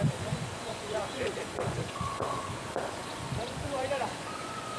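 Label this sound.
cricket field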